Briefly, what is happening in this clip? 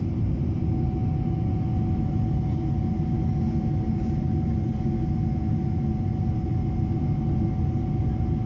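Steady low roar of an airliner's engines and airflow heard inside the passenger cabin.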